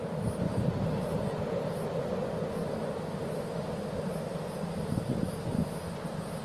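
Florida East Coast Railway intermodal freight train rolling past and away: a steady rumble of its cars' wheels on the rails that eases slightly toward the end.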